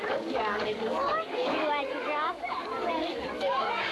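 Many young children talking and calling out at once in a steady, overlapping chatter.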